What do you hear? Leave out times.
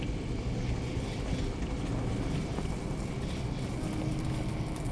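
Compact Chevrolet pickup truck driving on a dirt road: a steady low rumble of engine and tyres.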